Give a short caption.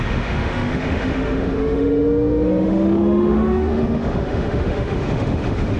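Onboard sound of a Suter MMX 500 two-stroke V4 racing motorcycle at speed, heavily masked by wind rush.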